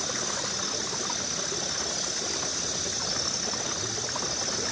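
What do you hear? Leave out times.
Crickets chirring steadily at a high pitch over gently flowing, trickling water.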